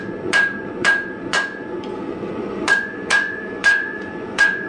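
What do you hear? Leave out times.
Hand hammer striking red-hot coil-spring steel on an anvil to straighten it.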